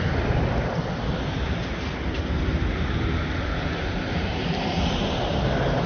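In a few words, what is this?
background rumble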